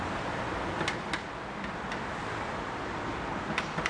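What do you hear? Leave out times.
City street traffic: a steady wash of passing cars.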